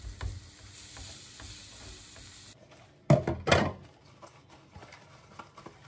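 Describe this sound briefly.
Kitchen cooking sounds in quick succession.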